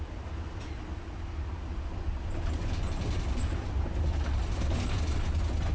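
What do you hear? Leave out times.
Cabin sound of a MAN Lion's City articulated city bus with a biogas engine under way: a steady low rumble of engine and road, with rattles from the bus's fittings.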